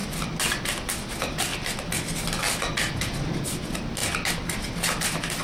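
Deck of playing cards being shuffled overhand by hand, a faint, quick run of soft card clicks, several a second.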